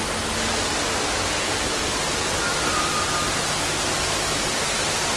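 Steady, even hiss of background noise, with a faint short tone about two and a half seconds in.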